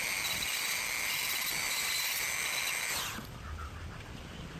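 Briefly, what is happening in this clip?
Small handheld electric rotary tool (die grinder) running at a steady high whine as its burr grinds and shapes a coconut-shell carving.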